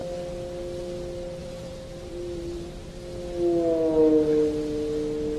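Bass trombone played with a straight mute: two long held tones sound together, slide down together about three and a half seconds in, then hold at the lower pitch.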